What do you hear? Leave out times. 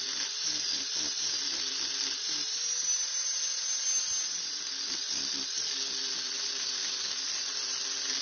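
Electric angle grinder with a sanding disc shaping a wooden knife handle.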